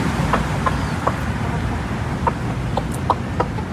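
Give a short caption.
Chickens pecking cracker crumbs off a wooden deck: a dozen or so short, irregular taps of beaks on the boards.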